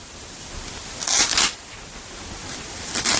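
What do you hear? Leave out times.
Nylon shell of an MA-1 flight jacket being slit and ripped with a utility knife.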